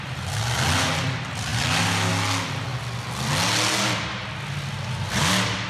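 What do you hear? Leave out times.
Monster truck engine revving hard in repeated bursts.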